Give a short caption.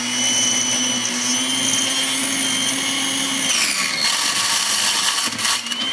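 Black & Decker FusionBlade blender (model BL1120) running on a thick frozen-berry and frozen-yogurt shake.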